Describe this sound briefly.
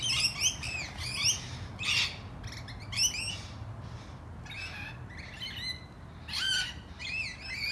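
A flock of rainbow lorikeets calling.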